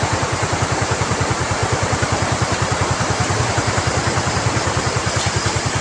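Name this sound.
motorcycle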